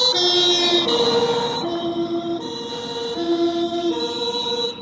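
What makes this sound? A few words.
siren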